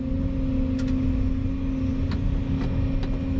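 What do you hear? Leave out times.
Volvo EC220 excavator's diesel engine running steadily, a constant low rumble with a held hum-like tone, with scattered sharp clicks over it.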